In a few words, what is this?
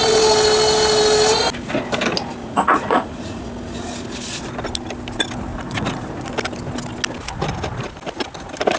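wood lathe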